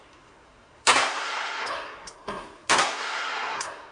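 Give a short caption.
HK VP9 9mm pistol firing 115-grain handloads.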